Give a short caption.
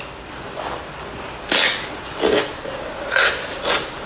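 Close-miked mouth sounds of a person eating rice and fish skin by hand: wet chewing and lip smacking.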